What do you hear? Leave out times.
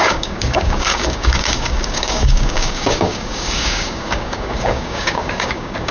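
A sealed box of 2020 Bowman Chrome Choice baseball cards being unwrapped and opened by hand: scattered crinkling and tearing of wrapping, with irregular soft knocks and taps of cardboard and cards.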